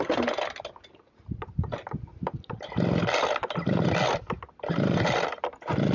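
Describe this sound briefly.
Petrol strimmer being pull-started from cold with the choke on and the bulb primed: the recoil starter cord is yanked.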